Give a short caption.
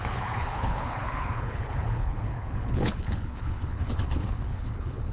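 Wind rumble on a GoPro Hero9's microphone while cycling, with scattered sharp clicks and rattles from the bike.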